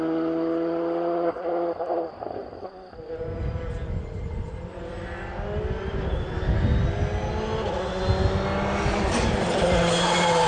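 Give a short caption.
Rally cars' turbocharged four-cylinder engines running hard at high revs on a tarmac stage, several cars in turn.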